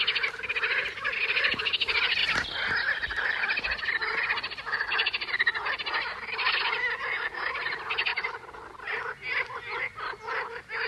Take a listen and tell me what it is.
Soundscapes > Nature
Grenouilles / frogs
walking to a pond in france frogs croaking you can listen turtledove & birds recorded with my iphone
birds, croak, turtledove, frog, fleuve, france